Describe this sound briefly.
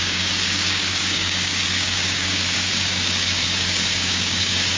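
Farm tractor engine running steadily.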